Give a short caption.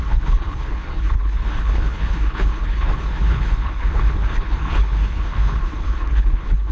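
Wind buffeting the microphone of a boom-mounted action camera on a windsurfer sailing at speed, with water rushing and hissing off the board.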